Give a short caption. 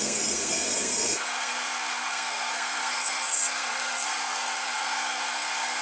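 Metal lathe starting up and running steadily, a whine of many steady tones, while a cutting tool turns a brass ramrod pipe.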